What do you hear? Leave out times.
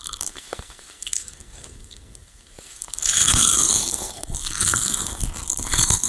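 Close-up biting and crunchy chewing of a Loacker cream-filled wafer, with many crisp crackles.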